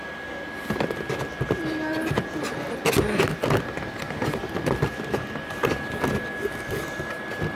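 Plastic blister packs of toy football figures clacking and rustling against each other in a cardboard box as they are handled and sorted, a run of irregular clicks and knocks.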